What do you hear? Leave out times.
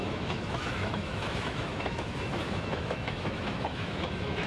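Covered grain hopper cars of a unit train rolling past on bolted jointed rail: a steady rumble of wheels, with repeated clickety-clack clicks as the wheels cross the rail joints.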